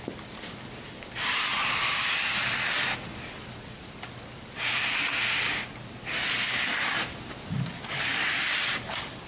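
Four bursts of dry rubbing noise, each about a second long, the first a little longer, with a few short sharp clicks between them.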